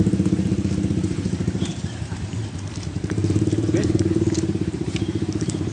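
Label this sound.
engine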